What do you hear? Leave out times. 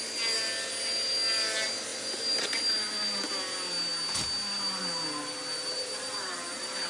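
Upright vacuum cleaner running over an entry doormat, its motor pitch dipping and rising as it is pushed back and forth, over a steady high whine.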